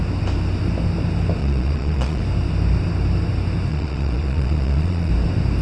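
Steady low electrical hum and hiss of room tone, with a couple of faint light clicks about half a second and two seconds in.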